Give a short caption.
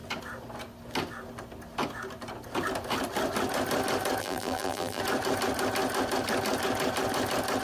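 Computerised embroidery machine stitching an appliqué detail. A few faint clicks come first.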